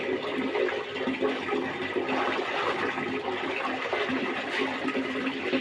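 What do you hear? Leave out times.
Water pouring steadily from a wall tap into a basin, with splashing as clothes are rinsed by hand under the stream.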